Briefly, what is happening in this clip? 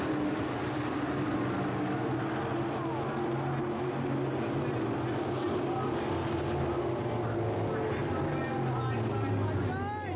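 Engines of several dirt-track modified race cars running at speed, their pitch rising and falling as they go through the turns.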